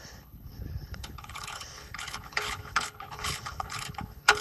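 Socket ratchet clicking in short runs as it is swung back and forth on a bolt under the car, with one sharper, louder click late on.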